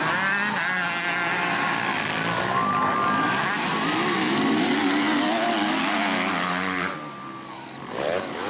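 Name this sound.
dirt bike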